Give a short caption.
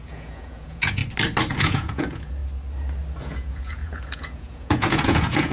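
Small toy cars clicking and rattling against a plastic toy car-transporter trailer as they are pushed up its ramp and into its decks, in irregular clusters of clicks with short pauses between.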